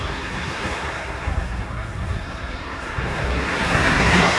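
Seaside ambience of surf and wind, with wind rumbling on the microphone. The noise swells for about a second near the end, like a wave washing in, then drops back.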